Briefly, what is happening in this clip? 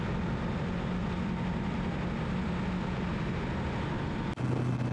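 Motorcycle cruising at speed: its engine drones steadily under wind and road noise.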